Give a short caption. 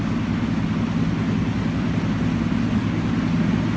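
Boat engine running steadily at speed, a low drone under the hiss of water rushing in the wake.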